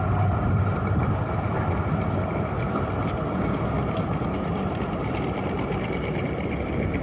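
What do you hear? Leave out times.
Street traffic noise with an NGT8D low-floor articulated tram running some way off.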